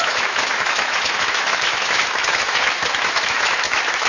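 Studio audience applauding, many hands clapping at once at an even level.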